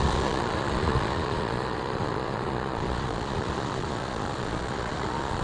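Steady wash of ocean surf, with wind rumbling on the microphone.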